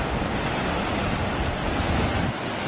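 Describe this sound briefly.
Waterfall pouring in a steady rush.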